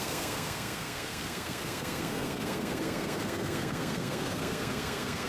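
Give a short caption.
Ocean surf washing onto a sandy beach.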